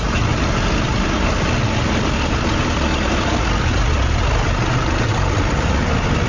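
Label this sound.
tractor engine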